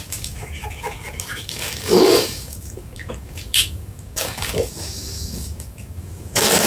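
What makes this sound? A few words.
plastic bag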